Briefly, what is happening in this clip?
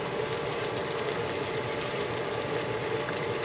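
Chicken pieces frying in a pan on a gas hob, a steady sizzle.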